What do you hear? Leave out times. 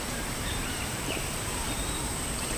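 Insects calling in one steady, high-pitched tone.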